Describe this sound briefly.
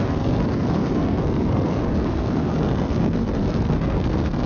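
Riding noise from a BMW S1000XR motorcycle's inline-four engine under steady wind rush on the microphone. The sound holds even and level throughout, with no revving or gear changes standing out.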